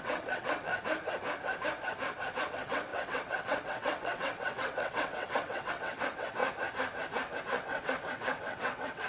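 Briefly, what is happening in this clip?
Small Kihong Fastcut hand saw, 150 mm, cutting through a piece of wooden rafter stock in rapid, even back-and-forth strokes. It cuts very fast.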